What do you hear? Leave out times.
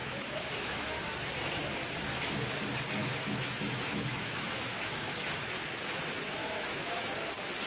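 Steady rain falling onto wet concrete and splashing into water-filled terracotta clay pots, with a few sharper single drop hits standing out.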